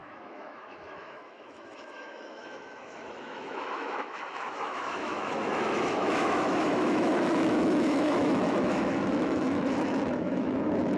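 Panavia Tornado's twin RB199 turbofans in afterburner, the jet noise building to its loudest about five and a half to eight and a half seconds in as the jet passes and pulls up, then starting to fade near the end.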